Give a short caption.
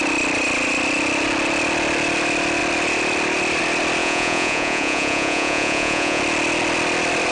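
Quad bike (ATV) engine running close to the microphone while riding a gravel track, its pitch rising and falling as the throttle opens and eases off. A steady high-pitched whine sits over the engine.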